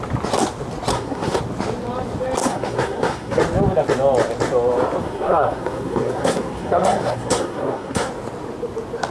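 Voices calling out at a distance, mixed with irregular sharp snaps of airsoft guns firing across the field, about one or two a second.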